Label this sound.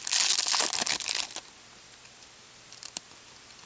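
card wrapper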